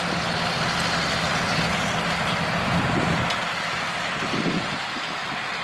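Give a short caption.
John Deere 830 two-cylinder diesel tractor running under load as it pulls a corn planter across the field.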